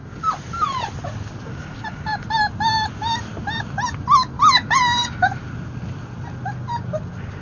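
Four-week-old German shepherd puppies whimpering: a run of short, high-pitched whines and squeaks, loudest about four and a half seconds in, then a few fainter ones before they die away.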